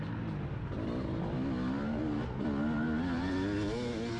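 TM Racing 250 motocross bike engine heard onboard, accelerating out of a corner. After about a second its pitch climbs, then wavers up and down as the throttle works.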